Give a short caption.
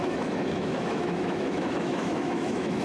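Covered hopper cars of a freight grain train rolling past, their steel wheels rumbling and clacking steadily over the rails.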